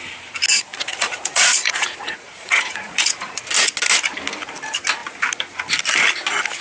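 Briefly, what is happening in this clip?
Pliers scraping and clicking against a metal hood latch as hardened epoxy is chipped and pried off it: irregular sharp metallic clicks and scrapes, some much louder than others.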